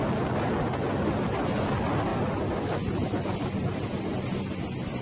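Wind buffeting the microphone over rushing water from a motorboat running at speed, with a steady engine hum underneath.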